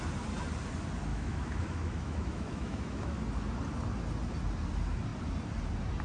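City street traffic noise, steady, with wind rumbling on the microphone.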